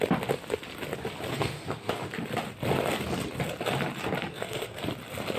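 Crinkling and rustling of a shiny metallic-film gift wrapper being handled and pulled open by hand, a run of irregular small crackles.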